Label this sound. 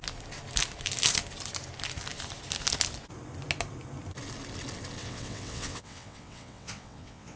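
gas stove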